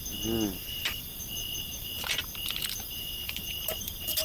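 Insects chirping in a steady, high, pulsing chorus, with several sharp clicks and knocks of things being handled scattered through it.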